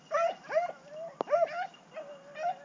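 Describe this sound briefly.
Rabbit hound baying in the brush: a long wavering cry.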